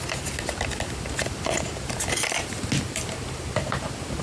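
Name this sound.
plastic handling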